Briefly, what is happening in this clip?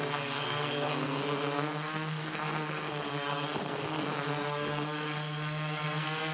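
Align M480L multicopter's electric motors and propellers buzzing steadily in flight.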